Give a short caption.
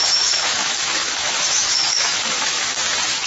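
Tropical forest ambience.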